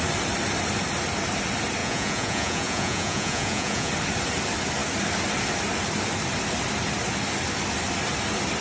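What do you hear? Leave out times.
ZJ-2500 can-sterilizing tunnel machine running.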